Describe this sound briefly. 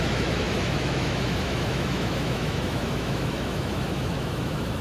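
Steady wind-like rushing noise with a low drone under it, slowly fading. It is presented as the real atmospheric sound of a Venera lander touching down on Venus.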